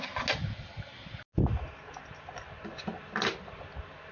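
Small plastic toy cube parts and its circuit board handled: a few light clicks and taps, a soft low thump about one and a half seconds in, and a sharp click about three and a half seconds in.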